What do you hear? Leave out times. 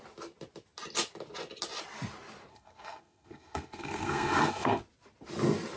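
Cardboard shipping box being handled and opened: scattered light taps and rubs.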